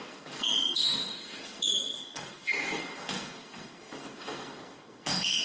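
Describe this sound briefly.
Trainers squeaking sharply on a hall floor as two boxers move, with thuds of light gloved punches and clinches. There are about eight short squeaks and knocks, irregularly spaced.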